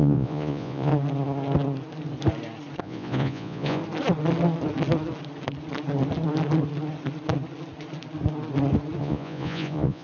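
A dense swarm of honeybees buzzing loudly right at an open hanging comb, a steady drone whose pitch wavers. Scattered sharp clicks and knocks cut through it.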